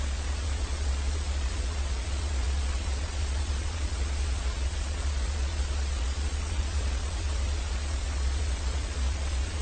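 Steady hiss with a strong, constant low hum underneath. This is electrical noise from the narrator's microphone or recording setup, and no other sound is heard over it.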